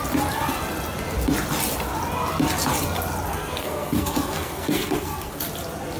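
A steel spoon stirs thick, wet handvo batter of fermented rice and lentils in a stainless steel pot: a sloppy squelching broken by several sharp clinks of the spoon against the pot.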